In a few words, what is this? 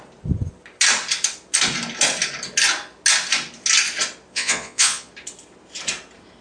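caster fitting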